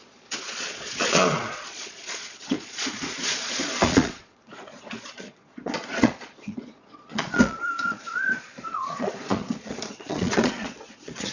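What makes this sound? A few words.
plastic wrapping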